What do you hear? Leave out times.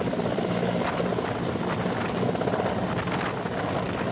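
Mil Mi-17 military transport helicopter's turbines and main rotor running at lift-off power as it rises and hovers over the helipad.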